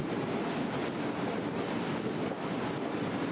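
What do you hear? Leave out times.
Seed potato cutting line running steadily, its elevator and chain-roller conveyor carrying potatoes that tumble and knock against the metal: a loud, continuous mechanical rattle made of many small clicks.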